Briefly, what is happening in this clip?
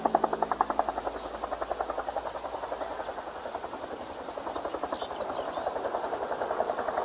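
Bell UH-1J helicopter hovering, its two-blade main rotor beating in a fast, even pulse over the turbine's noise.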